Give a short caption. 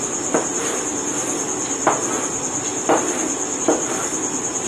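Chalk drawing straight lines on a blackboard, with about half a dozen short taps as the chalk strikes the board, over a steady faint high-pitched tone.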